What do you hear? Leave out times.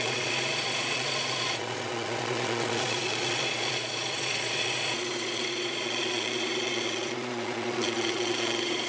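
Bench combination belt and disc sander running steadily, with a small aluminum plate's edge pressed against the spinning sanding disc; the grinding rises and eases as the part is worked.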